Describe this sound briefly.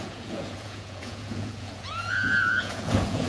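Swimming-pool water sloshing and splashing as swimmers move through it.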